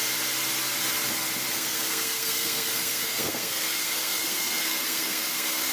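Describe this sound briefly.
Touchless automatic car wash machine (LeisuWash) working on a foamed car.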